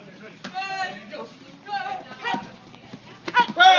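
High-pitched voices giving short shouts during a taekwondo sparring exchange, several over the four seconds, the loudest and longest near the end. A quick run of sharp knocks comes just before that loudest shout.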